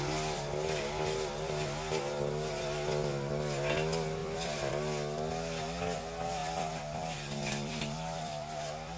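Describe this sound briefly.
Backpack brush cutter engine running at working speed while cutting grass and weeds. Its note holds steady and wavers slightly in pitch as the cutting head is swung through the growth.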